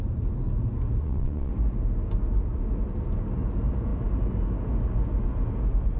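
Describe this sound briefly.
Car running on the road, heard from inside the cabin as a steady low rumble.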